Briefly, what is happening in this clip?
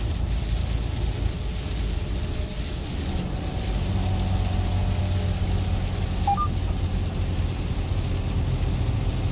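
Heavy truck's diesel engine running steadily under a haze of road noise, its note shifting a few times.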